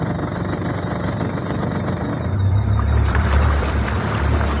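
A boat's motor running steadily, growing louder about two and a half seconds in, with a hiss of water alongside.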